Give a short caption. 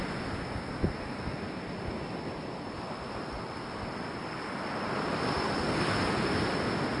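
Ocean surf.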